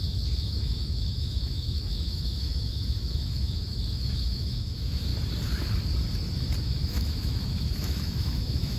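Insects singing steadily in one unbroken high-pitched band, over a low, steady rumble, with a few faint ticks after about five seconds.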